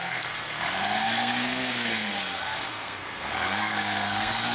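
Motorcycle engine riding in low gear, its pitch falling, rising and falling again as the throttle is opened and closed, then picking up about three seconds in and holding steady. A steady high hiss runs under it.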